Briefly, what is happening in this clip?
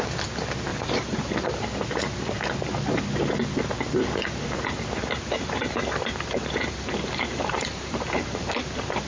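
Close-miked eating of a fluffy fried bread stick: soft bites and wet chewing with many small mouth clicks.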